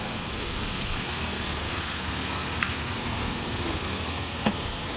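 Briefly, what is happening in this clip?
Steady outdoor background hiss.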